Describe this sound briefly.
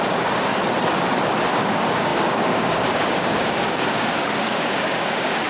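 River water rushing steadily as it spills over a small weir, an even rushing noise.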